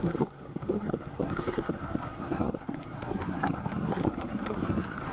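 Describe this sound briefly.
A boat's engine running steadily at low revs, with wind buffeting the microphone.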